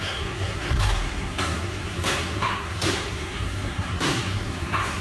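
Commercial kitchen background: a steady low hum with six sharp knocks or clanks at uneven intervals, the loudest about a second in and just after four seconds in.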